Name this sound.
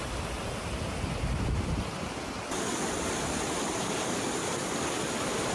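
river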